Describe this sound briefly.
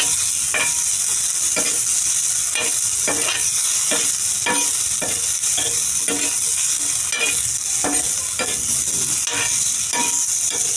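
Cubed vegetables sizzling in hot oil in a black pan with a steady high hiss, while being stirred, with frequent short scrapes and clicks against the pan.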